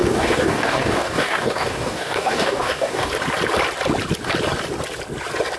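Wind buffeting the microphone over choppy sea, with waves splashing irregularly against a small wooden boat's hull.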